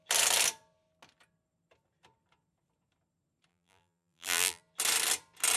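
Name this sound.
impact wrench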